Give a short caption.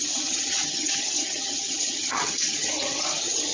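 Breadcrumb-coated bread rolls sizzling as they shallow-fry in hot oil in a frying pan: a steady crackling hiss.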